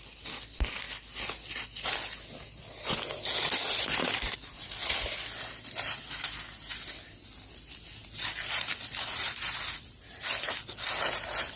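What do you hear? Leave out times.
Gloved hand pulling weeds and scraping through dry grass stalks and soil: irregular crackling rustles, tearing and scratches.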